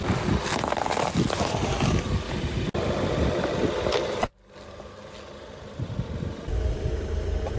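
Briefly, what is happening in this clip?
A car tyre slowly rolling over and crushing a series of objects, over the low steady running of the car: squashing oranges and crunching wrapped hard candies with crackling snaps.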